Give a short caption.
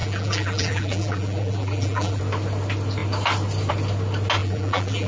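Chopsticks clicking and scraping against a ceramic plate as a buckwheat pancake is torn apart: a few scattered sharp clicks.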